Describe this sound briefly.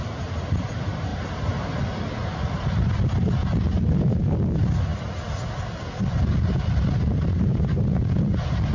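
Boeing 747-8F freighter's four GEnx turbofans at takeoff thrust during the takeoff roll: a loud, deep jet rumble throughout.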